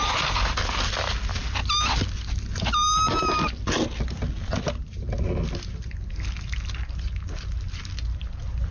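Kittens mewing: several short, high mews, with a longer one about three seconds in and another near the end, over a steady low rumble. A couple of sharp knocks and some rustling come about three and a half to four and a half seconds in.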